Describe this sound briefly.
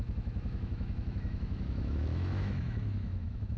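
ATV engine running steadily as the quad rides over a rough, rocky trail.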